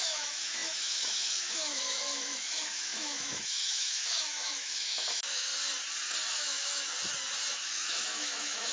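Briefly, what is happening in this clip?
Handheld power sander with a round sanding disc running against pine, its motor pitch wavering as the disc bears on the wood.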